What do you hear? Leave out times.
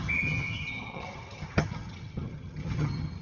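A ball thudding against a hard court floor several times, with short shoe squeaks, in a large echoing hall, with voices in the background.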